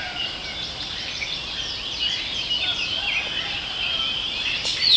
綠屋民宿, Nantou County - Early morning
Crowing sounds, Bird calls, at the Hostel, Frogs chirping
Zoom H2n XY+MS